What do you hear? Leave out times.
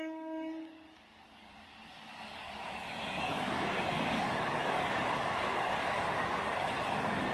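Electric multiple unit local train sounding a short horn blast.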